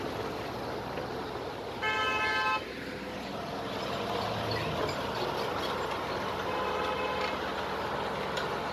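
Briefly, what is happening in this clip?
Asphalt paver's engine running steadily with a continuous hum.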